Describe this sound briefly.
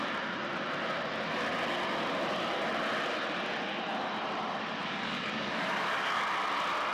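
AV-8B Harrier II's Rolls-Royce Pegasus vectored-thrust turbofan holding the jet in a hover: loud, steady jet noise with a faint whine running through it.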